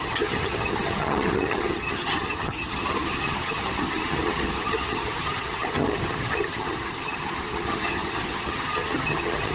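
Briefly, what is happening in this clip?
A bull-driven Persian wheel turning fast over a well: a steady hiss with the clatter of its gearing and a few sharp knocks.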